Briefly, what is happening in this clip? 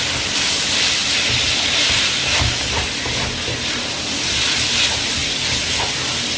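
Spaghetti sizzling in hot oil in a nonstick wok as a wooden spatula stirs and tosses it: a steady frying hiss with soft scrapes from the spatula.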